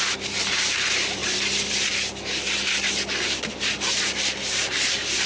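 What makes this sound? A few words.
scrubbing brush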